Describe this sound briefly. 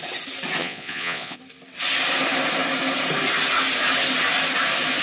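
Food frying in hot oil in a black wok on a gas stove.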